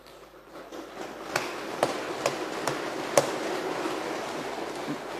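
Room noise of a legislative chamber rising about a second in, with five sharp knocks spread over the next two seconds.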